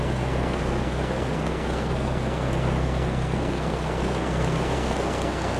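Heavy rain falling steadily on and around a car, heard from inside the cabin, with a steady low hum underneath.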